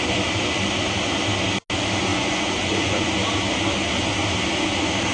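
Steady mechanical whirring hum that does not change, cutting out for an instant about one and a half seconds in.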